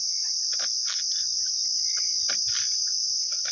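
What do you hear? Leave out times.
A steady, high-pitched chorus of insects buzzing, which drops out for an instant a few times.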